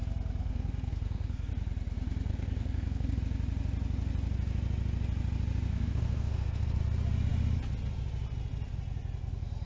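Harley-Davidson V-twin motorcycle engine running as the bike rolls off at low speed. Its steady low pulse drops off about seven and a half seconds in as the throttle eases.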